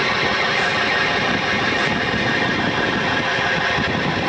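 Homemade electric outboard motor powered by an angle grinder's electric motor, running steadily at low speed on 12 volts DC: an even mechanical hum with several steady tones in it.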